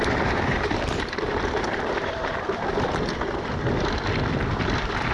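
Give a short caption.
Wind buffeting the microphone of a mountain biker's camera, over the crunch of tyres on loose gravel and stones, with frequent small knocks and rattles from the bike as it rides over bumps on a dirt singletrack.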